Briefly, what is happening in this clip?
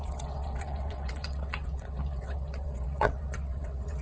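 Tabby cat eating shredded wet cat food from a plate: a run of small wet chewing and smacking clicks.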